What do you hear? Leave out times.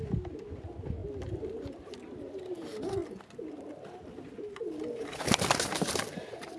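Several Zamość pigeons cooing together in a loft, their calls overlapping continuously.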